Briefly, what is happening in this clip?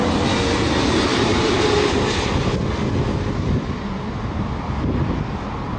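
Twin-engine widebody jet airliner on final approach passing low overhead, gear down.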